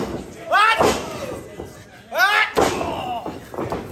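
Wrestlers shouting in a match: two loud, falling yells, about one and two and a half seconds in, among heavy thuds and slams in the ring.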